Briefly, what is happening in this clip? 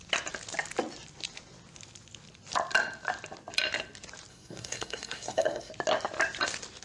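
Plastic wrapping around a new Eames-style chair being handled and pulled off: irregular crinkling and crackling.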